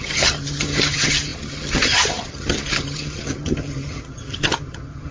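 Orange magnet-fishing rope being hauled in hand over hand, giving light rustles and a string of short clicks, with a couple of soft thumps about three and a half seconds in and a brief hiss near the end.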